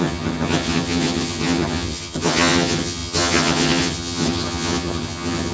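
Hand rummaging through a box of foam packing peanuts: dense rustling and squeaky crackling, with one sharper click about three seconds in.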